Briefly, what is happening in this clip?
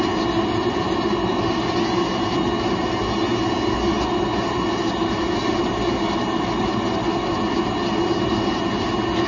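Podiatrist's electric nail drill running steadily, its small rotary burr grinding down a thickened toenail, with a continuous motor whine.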